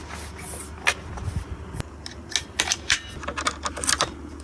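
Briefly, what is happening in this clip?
Steady low hum from the powered-up guitar setup, with a scattered series of sharp clicks and knocks as cables, a guitar and an audio interface are handled and a jack is plugged in.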